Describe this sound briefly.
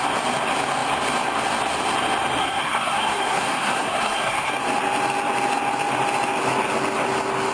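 Boring mill spindle driving a helical-tooth milling cutter through a steady cut across a milling vise body: a constant machine drone with a steady whine held over it.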